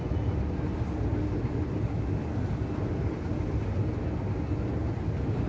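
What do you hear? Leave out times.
Moving escalator and metro station ambience: a steady low rumble with a faint steady hum.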